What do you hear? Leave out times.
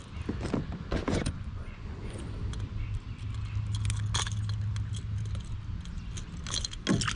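Treble hooks of a topwater popper and metal fishing pliers clicking and jingling as the hooks are worked out of a smallmouth bass's mouth. A few sharp clicks stand out.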